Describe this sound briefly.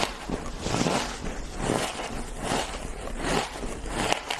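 Frozen shaved ice being bitten and chewed close to a lapel microphone.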